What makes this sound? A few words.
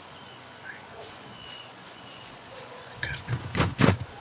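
bird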